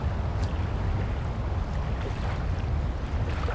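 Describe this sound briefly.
Seashore ambience: a steady low rumble of wind on the microphone, with small waves washing against the rocks in short hissing swells at irregular intervals.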